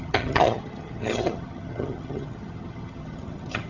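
A few light knocks and clinks of kitchen utensils and containers being handled, spaced irregularly, over a low steady hum.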